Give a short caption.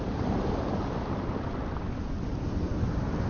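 Soft, steady rushing of ocean surf.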